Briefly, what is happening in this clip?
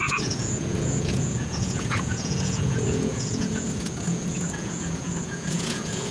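Frogs croaking in short calls.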